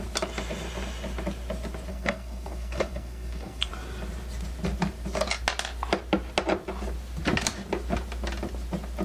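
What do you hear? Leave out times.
Screwdriver and hands working on a Lenoxx Sound BP-103 boombox cabinet as its screws are taken out: irregular small clicks, taps and rattles.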